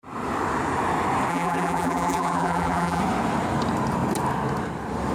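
Steady outdoor background noise, a rushing hiss strongest in the lower middle range, with a few faint ticks around the middle.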